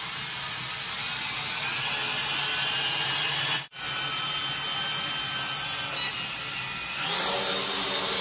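Small electric motors and propellers of a toy flying-car quadcopter drone spinning with a steady whine. It drops out briefly about three and a half seconds in, and near the end the whine rises in pitch and gets louder.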